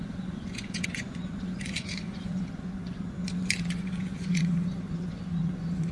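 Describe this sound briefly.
Sharp plastic clicks and clacks as a die-cast toy car is slotted into a plastic Tomica convoy carrier case and the case's hinged parts are closed and opened.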